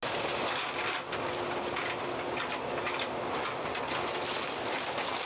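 JCB backhoe loader's bucket crushing wood-and-metal arcade gambling cabinets, a dense run of cracking and crunching as the panels splinter and break, over the machine's running engine.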